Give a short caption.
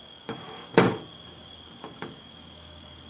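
Metal casing of a 3.5-inch floppy disk drive being picked up and turned over on a hard surface. There are a few knocks and clunks.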